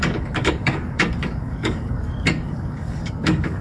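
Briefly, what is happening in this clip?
Chickens pecking at a hard surface: many quick, irregular taps that come in runs.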